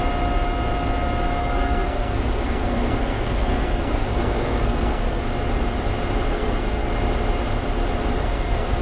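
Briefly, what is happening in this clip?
Frac blender machinery running in a steady loud drone, heard from inside the blender's operator cab, with a constant whine held over the rumble.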